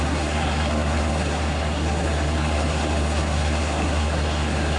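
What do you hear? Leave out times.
The engine of a small vintage Caterpillar crawler bulldozer running steadily as the machine drives along, its pitch shifting slightly a few times.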